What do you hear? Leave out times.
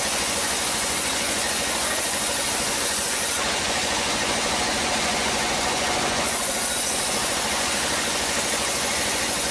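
Vertical band sawmill running steadily while its blade cuts lengthwise through a dry hardwood log. The steady machine hum runs throughout, and the sharper rasp of the cut grows and eases several times as the wood is pushed through and repositioned.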